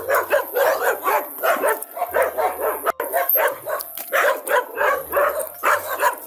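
A dog barking over and over in quick succession, several barks a second without a break.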